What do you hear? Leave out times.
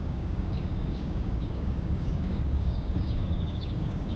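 Small birds chirping in short, scattered notes.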